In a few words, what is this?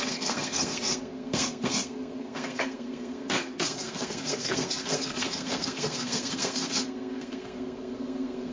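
angle grinder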